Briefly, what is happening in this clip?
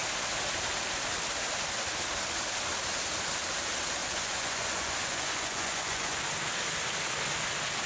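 Small forest waterfall splashing over rocks into a pool: a steady, even rush of water.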